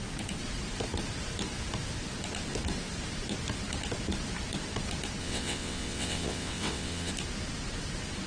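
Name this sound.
mouse and keyboard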